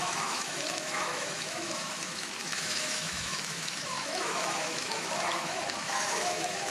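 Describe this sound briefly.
Minced mutton kabab patties shallow-frying in hot oil in a pan, sizzling steadily as more raw patties are laid in.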